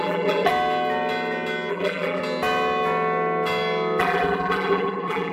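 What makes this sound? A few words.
church bell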